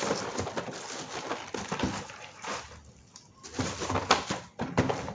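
Paper-covered firecracker boxes and plastic-wrapped sparkler packets being rummaged through and shifted by hand inside a cardboard carton: irregular rustling and crinkling with small knocks, the sharpest knock about four seconds in.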